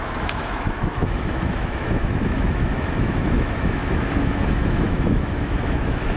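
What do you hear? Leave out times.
Wind buffeting the microphone of a rider on a moving electric bike.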